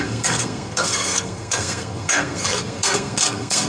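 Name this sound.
spatula chopping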